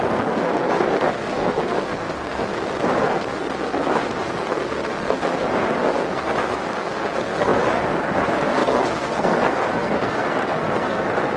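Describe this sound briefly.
Wind buffeting the microphone of a camera on a moving motorcycle: a loud, rough, fluctuating rush with no clear engine note.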